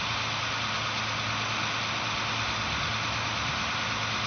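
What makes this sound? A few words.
diesel engine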